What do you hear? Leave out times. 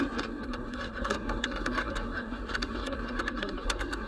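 Steady rushing of wind and tyre rumble on asphalt, picked up by a camera riding on a moving bicycle, with many small clicks and knocks from the camera mount rattling over the road surface.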